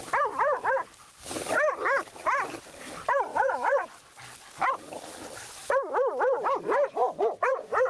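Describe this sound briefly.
Several laika hunting dogs barking rapidly and almost without pause, baying at a badger they hold at bay.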